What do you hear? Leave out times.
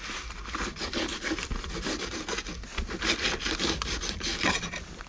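Cat fur rubbing and scraping against the camera's microphone as cats brush past it, with irregular sharp clicks and knocks of bodies and paws against the camera and the wooden board.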